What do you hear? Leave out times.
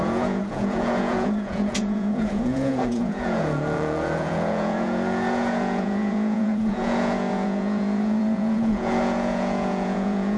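Škoda Favorit 136 L rally car's 1.3-litre four-cylinder engine at high revs flat out, heard from inside the cabin. The pitch mostly holds steady, with brief breaks at gear changes.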